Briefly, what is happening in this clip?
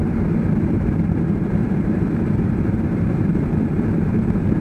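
Steady low hum of a jet airliner's engines and cabin air, heard from inside the cabin while the aircraft taxis.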